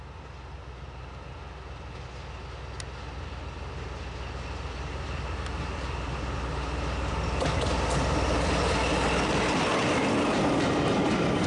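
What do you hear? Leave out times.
Class 14 diesel-hydraulic locomotive's Paxman engine approaching with a steady low drone.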